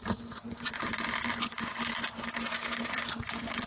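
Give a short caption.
Abrasive scrubbing pad rubbed quickly back and forth over an oxidized silver plate, a steady scratchy rasping, as citric acid is scrubbed in to lift the tarnish.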